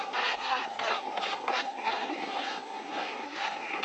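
Rhythmic rubbing strokes across a surface, about three a second, over a steady faint hum.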